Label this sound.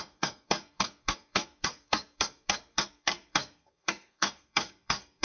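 hammer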